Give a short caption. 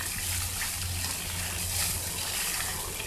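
Floor-fountain water jets spraying up and splashing back onto wet paving stones: a steady rush and patter of water.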